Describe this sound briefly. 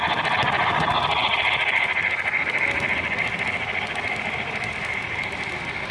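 HO scale model freight train rolling past close by.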